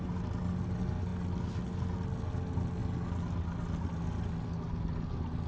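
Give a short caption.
Honda 30 hp four-stroke tiller outboard running steadily at low trolling revs.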